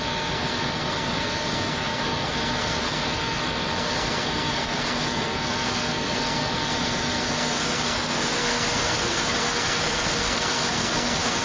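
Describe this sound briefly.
Bixler 2 RC plane's electric motor and propeller in flight, heard from its onboard nose camera: a steady whine under heavy rushing wind.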